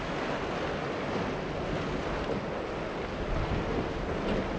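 Wind buffeting the microphone over the wash of surf and a sportfishing boat's hull and wake splashing through rough waves, with a brief louder surge of spray about three and a half seconds in as the bow crashes through a wave.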